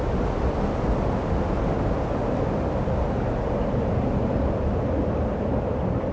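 Steady rushing noise, heaviest in the low range and without any distinct tone, holding an even level throughout.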